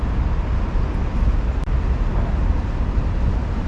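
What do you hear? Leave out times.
Steady road-traffic rumble.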